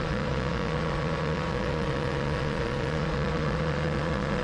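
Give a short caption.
Tandem paramotor trike's engine and caged propeller running at a steady cruise in flight: a constant, even drone that holds one pitch.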